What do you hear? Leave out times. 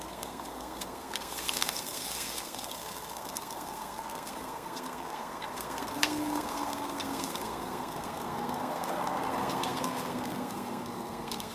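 Food sizzling on a flat steel griddle as an egg with cheese, ham slices and bean sprouts fry. A steady hiss that swells a few times, with a few sharp clicks of a metal spatula and tongs against the griddle.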